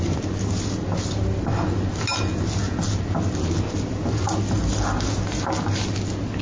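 Hands working spice marinade into raw chicken pieces in a bowl: faint wet squishing with scattered light clicks and knocks, the sharpest about two seconds in.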